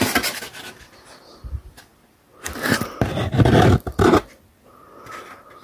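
Cardboard perfume packaging being handled and folded, giving scraping, rustling noises in two spells: about a second at the start, and a longer one of nearly two seconds about two and a half seconds in.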